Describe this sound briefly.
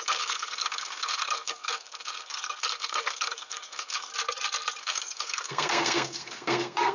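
Sheet-metal cantilever toolbox being handled: irregular metallic clattering, knocks and scrapes as its trays, lid and handle are moved.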